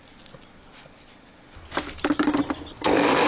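Electric kitchen mixer grinder with a steel jar, switched on in a couple of short bursts about two seconds in, then running steadily and loud from about three seconds in.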